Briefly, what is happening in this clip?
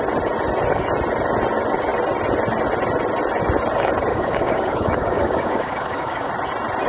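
Wind buffeting the microphone of a moving motorcycle, over the steady sound of its engine and tyres on the road.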